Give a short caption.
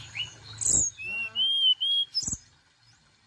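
Hill blue flycatcher (tledekan gunung) singing.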